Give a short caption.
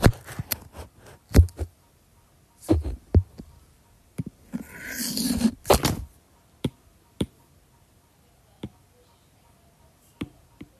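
Stylus tips tapping and knocking on a tablet's glass, with handling knocks.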